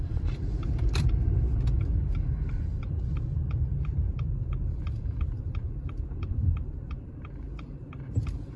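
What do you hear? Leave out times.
Car driving along a snow-covered street, heard from inside the car.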